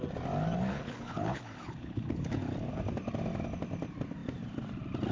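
TRS trials motorcycle engine revved in short rising bursts as the bike climbs and hops over rocks, with sharp knocks and clatter of the bike on stone.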